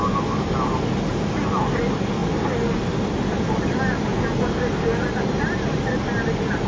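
Steady in-flight cockpit noise of an airliner: an even rush of air with a low hum underneath. Faint voices come through now and then.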